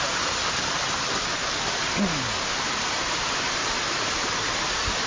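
Steady rush of a waterfall pouring over rocks. About one and a half seconds in, a brief low sound slides down in pitch.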